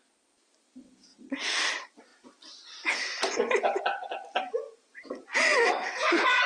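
Breathing and a few soft knocks, then a child's high-pitched laughter near the end, the loudest sound here.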